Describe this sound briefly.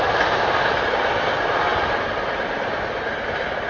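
Passenger express train passing over a level crossing.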